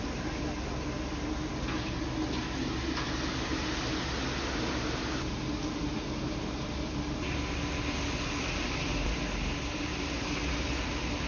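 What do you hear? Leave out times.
Steady roar of a busy commercial kitchen: large gas wok burners and fans running with a constant low hum, with voices in the background.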